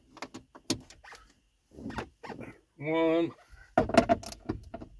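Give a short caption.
Ratchet wrench with a 7 mm socket clicking in quick repeated strokes as the bolts at the top of a Ford F-150's instrument cluster bezel are loosened.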